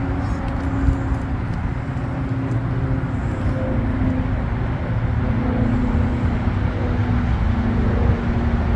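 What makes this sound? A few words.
vehicle engine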